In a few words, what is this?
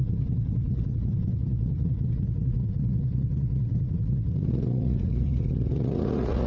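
ATV engine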